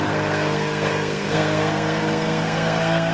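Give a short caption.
Porsche 718 Cayman GT4 race car's flat-six engine heard from inside the cockpit, running at high revs under full throttle. The pitch climbs steadily in each gear and drops back at each shift or lift, several times.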